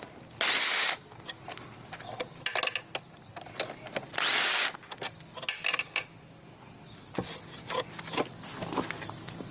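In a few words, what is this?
power ratchet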